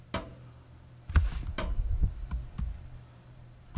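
Scattered clicks and knocks from a computer keyboard and mouse as a web search is entered and the results are scrolled. The strongest knock, with a low thud, comes about one and a half seconds in. A faint steady high-pitched tone runs underneath.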